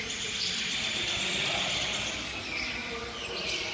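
Background ambience: a high, hissing buzz that swells in the middle and fades again, over a steady low hum.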